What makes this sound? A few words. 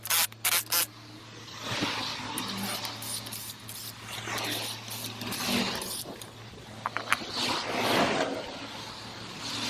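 impact wrench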